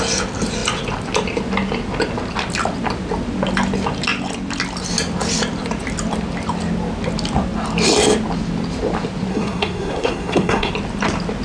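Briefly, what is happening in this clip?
A person chewing and slurping saucy meatballs close to the microphone: irregular wet smacks and mouth clicks, with occasional clinks of a metal fork against a glass bowl.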